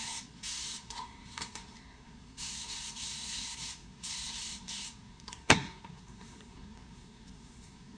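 Hand spray bottle misting hair in several hissing sprays, the longest lasting over a second about three seconds in. A single sharp click follows near six seconds, the loudest sound here.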